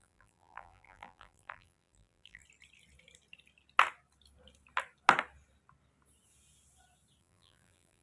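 Ice water dripping off a wet cloth wrapped around ice cubes into a basin: a few light drips, then three louder splashes about three and a half seconds in and twice more a second later.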